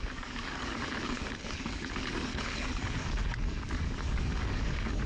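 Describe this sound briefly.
Mountain bike riding over loose, rocky singletrack: a steady rumble of wind on the handlebar microphone, tyres crunching over gravel and rock, and scattered clicks and rattles from the bike.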